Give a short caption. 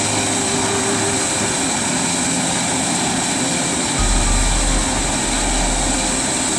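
A 900,000 kcal biomass pellet burner firing at full flame, making a loud, steady rushing noise of flame and fan.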